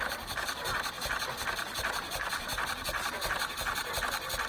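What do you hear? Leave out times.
1927 Reilstad single-cylinder engine running steadily, with a quick, even beat.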